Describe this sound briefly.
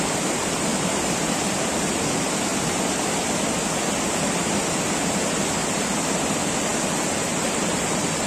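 Rushing rocky river, water tumbling over boulders and small rapids.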